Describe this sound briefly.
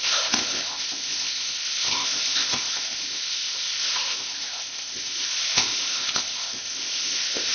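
Cauliflower and papaya pieces sizzling in hot oil in a metal karahi. A metal spatula scrapes and clinks against the pan again and again as they are stirred.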